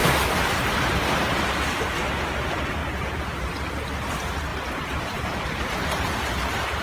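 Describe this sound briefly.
Rough sea surf breaking on a rocky shore.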